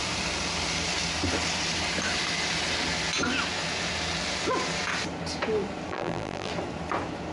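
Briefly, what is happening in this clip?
Grated mango going into hot oil in a wok with fried peanuts and tempering.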